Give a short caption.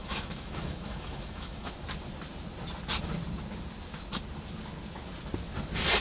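Gloved hand brushing and smoothing loose, crumbly compost bedding in a wooden box: a few separate soft rustling scrapes.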